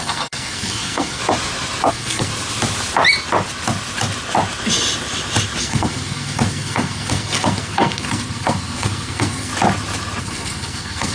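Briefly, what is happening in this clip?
A heavy cleaver chopping a pile of leafy greens on a wooden board.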